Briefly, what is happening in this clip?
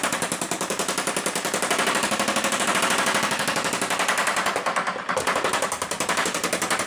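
Yoder power hammer pounding a 3003 aluminum panel with rapid, continuous blows, shrinking the metal between its dies.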